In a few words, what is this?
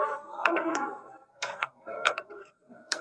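spoon stirring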